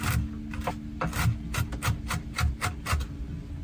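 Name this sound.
knife chopping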